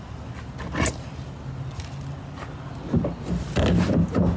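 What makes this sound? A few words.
handling noise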